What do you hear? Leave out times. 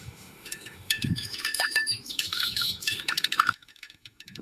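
Light, high-pitched clinking and chiming.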